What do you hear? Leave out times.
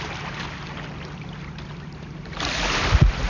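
Outdoor shoreline ambience dominated by wind buffeting the microphone.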